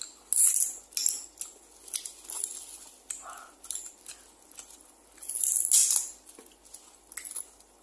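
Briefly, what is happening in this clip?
Close-up eating sounds: irregular crisp smacks and crunches of chewing.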